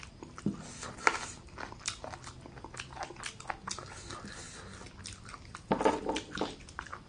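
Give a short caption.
Close-up eating sounds: a person chewing and biting into a gravy-coated chicken drumstick.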